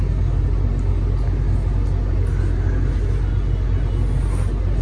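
A steady low rumble of background noise in a room, with faint sounds of someone eating noodles.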